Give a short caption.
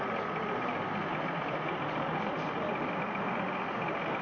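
Steady din of a crowded exhibition hall, many people talking at once, with a faint steady high whine running through it.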